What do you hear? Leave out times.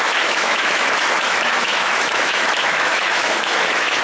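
Audience of seated guests clapping, steady and dense throughout.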